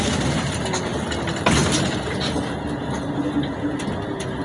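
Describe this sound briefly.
The MAN D0836 six-cylinder diesel engine and ZF automatic gearbox of a LiAZ 6213.21 articulated city bus, heard from inside the passenger cabin as the bus drives in traffic, its note rising and falling with speed. A few sharp knocks and rattles from the cabin stand out.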